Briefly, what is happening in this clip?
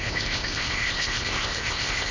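Fishing reel being cranked to retrieve line, a steady whirring whine with many small clicks from the gears, as a small fish is reeled in.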